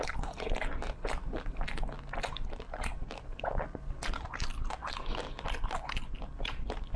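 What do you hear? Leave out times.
Hard ice being bitten off a frozen block and crunched between the teeth, close to the microphone: a quick run of crisp cracks and crunches throughout.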